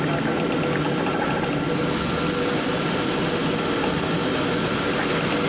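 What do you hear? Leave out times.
Steady cabin noise of a Boeing 777-200ER taxiing, with the engines at low power and the air-conditioning running.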